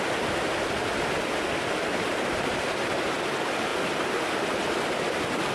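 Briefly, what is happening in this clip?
Shallow rocky stream flowing, a steady rush of water.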